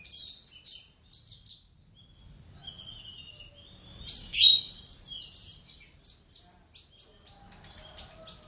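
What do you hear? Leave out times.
Small caged songbirds chirping and twittering in rapid high-pitched phrases.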